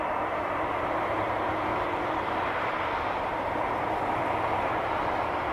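Boeing 747-400 freighter's four General Electric CF6-80C2 turbofan engines running at taxi power: a steady jet-engine noise with a few held tones, even in level throughout.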